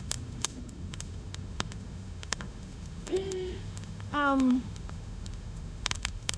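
Wood fire in a fire pit crackling, with scattered sharp pops. About halfway through come two short high-pitched cries, the second wavering and louder.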